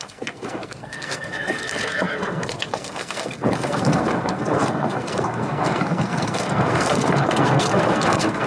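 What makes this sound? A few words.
horse hooves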